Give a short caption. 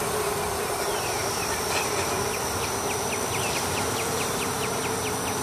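Honeybees buzzing around an open hive: a steady, fairly faint hum.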